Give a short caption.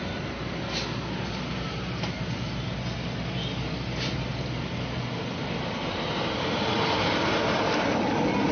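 Passing road traffic.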